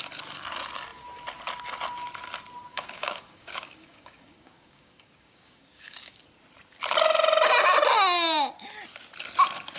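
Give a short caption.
A toddler's loud vocal cry.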